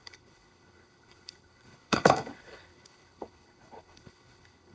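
A few faint snips of scissors cutting paper, then a loud clatter a little over one and a half seconds in as the scissors are put down on a wooden tabletop, followed by a few light taps.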